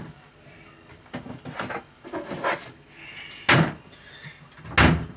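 Kitchen wall-cupboard door opened and shut, with knocks and clatter of things being handled inside it. The two sharpest knocks come near the end, the louder one about five seconds in as the door bangs shut.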